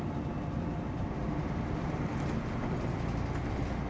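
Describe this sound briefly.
Onboard a Volvo B10BLE single-deck bus on the move: the rear-mounted diesel engine and drivetrain run steadily, rising and falling in pitch as the bus pulls away and gathers speed, with rising whines from the drivetrain.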